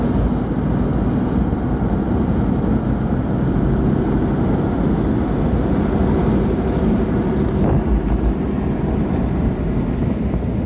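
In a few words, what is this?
car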